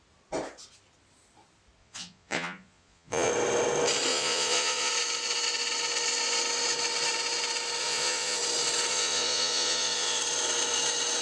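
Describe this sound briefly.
A few light clicks and taps.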